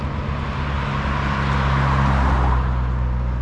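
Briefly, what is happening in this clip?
Road traffic: motor vehicles passing one after another, each swelling and fading, over a continuous roadway noise.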